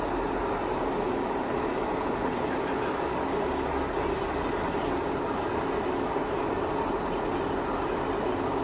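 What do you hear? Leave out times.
Steady, even engine-like drone of a radio-controlled construction model running, holding one pitch throughout.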